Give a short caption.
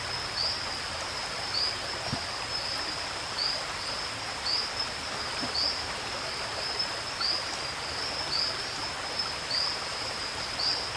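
Rainforest ambience with a steady high insect drone throughout. Footsteps and rustling on dry leaf litter fill the first part.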